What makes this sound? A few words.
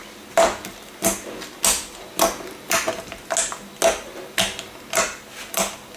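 slime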